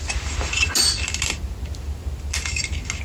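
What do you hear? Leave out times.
Thin steel piston rings, Total Seal gapless rings, clicking and scraping against the piston as they are worked onto the ring grooves by hand.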